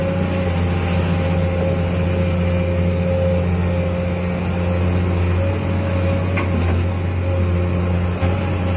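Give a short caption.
Komatsu PC200 excavator's diesel engine running steadily with a high tone over its low hum, as the bucket smooths a mud spoil bank.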